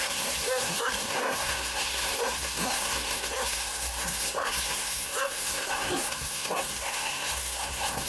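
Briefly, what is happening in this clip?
Shopping cart rolling along a gravel road, a steady noise of wheels on stones throughout.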